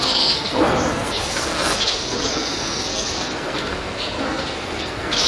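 Forest ambience: small birds chirping in the trees over a steady high-pitched background hiss.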